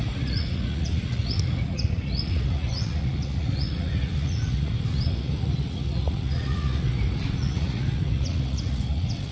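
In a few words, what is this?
bird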